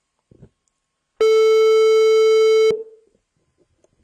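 Telephone ringback tone of an outgoing call: one loud, steady, buzzy beep about a second and a half long, starting about one and a half seconds in, the sign that the called line is ringing.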